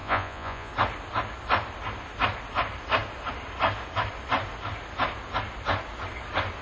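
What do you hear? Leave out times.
JS-class steam locomotive working hard as it starts a very heavy coal train: sharp, evenly spaced exhaust beats that quicken steadily as the train gathers speed, over a low rumble.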